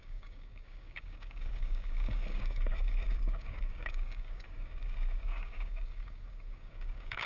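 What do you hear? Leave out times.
Mountain bike descending a rocky trail: steady wind rumble on a helmet-mounted camera's microphone, with tyre and frame rattle over the stones.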